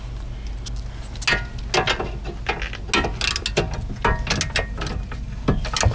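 Long hand ratchet with an extension being worked on a bolt of a car's front suspension: irregular ratchet clicks and sharper metal knocks, the loudest about one and a half seconds in.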